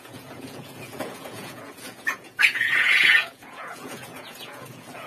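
Caged quail calling and chirping, with one loud harsh call lasting about a second near the middle as a bird is being handled.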